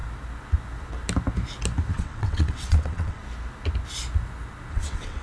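A few faint, scattered clicks of a computer keyboard and mouse over quiet room tone.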